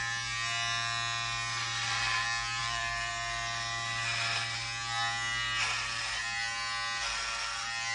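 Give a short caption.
Electric hair clippers running with a steady buzz while cutting hair down to a buzz cut.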